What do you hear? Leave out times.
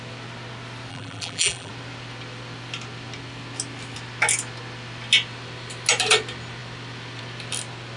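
Scattered sharp metallic clicks and clinks of a screwdriver and wrench on the license plate bracket's bolts and nuts as they are tightened, about a dozen at irregular intervals.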